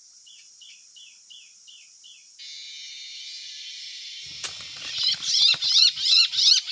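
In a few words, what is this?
bird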